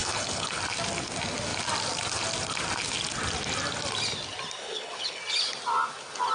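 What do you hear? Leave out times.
Fish wrapped in banana leaves sizzling and crackling in a hot pan over a wood fire, a steady hiss with many fine crackles.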